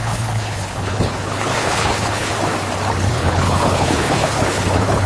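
Toyota Land Cruiser SUV driving through a shallow stream: a steady low engine hum under the rush and splash of water thrown up by the tyres, the splashing swelling from about a second in.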